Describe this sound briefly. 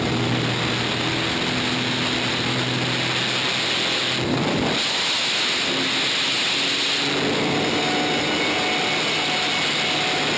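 Pitts S-1 aerobatic biplane's piston engine and propeller running in flight, under a heavy rush of wind over the camera.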